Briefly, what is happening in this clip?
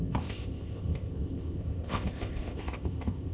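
Slime being pressed and kneaded by hand on a tabletop, giving a crackling sizzle with a handful of sharper snaps scattered irregularly through it.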